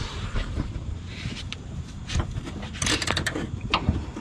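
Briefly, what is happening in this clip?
Ratcheting wrench and box wrench working a rusted upper shock-absorber mount nut that has just broken loose: irregular metallic clicks and clinks of the tools on the nut.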